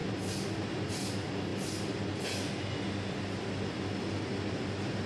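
Aerosol spray can hissing in four short bursts, about two-thirds of a second apart, stopping about two and a half seconds in, over a steady low mechanical hum.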